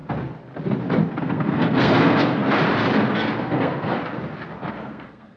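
Crash and clatter of scrap car parts and tires tumbling out of a van's back doors onto the ground. A jumble of knocks and bangs builds to its loudest about one and a half seconds in and dies away near the end.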